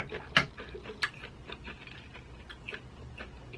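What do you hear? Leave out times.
A metal fork clinking and scraping against a metal baking sheet while scooping up baked corn cheese: scattered clicks and a couple of short scrapes, with soft chewing in between.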